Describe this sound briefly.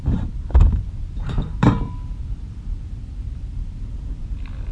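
A few sharp knocks and clinks as a small bass and gear are handled on a plastic kayak.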